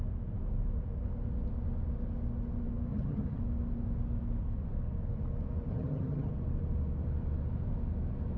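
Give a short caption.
Mercedes Actros truck, weighing about 20 tonnes, driving at a steady pace: a constant low engine and road rumble, with a faint hum that comes and goes.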